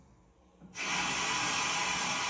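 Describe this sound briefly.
Two sharp knocks.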